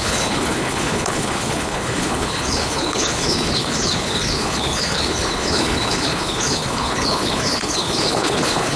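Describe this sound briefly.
A bird chirping.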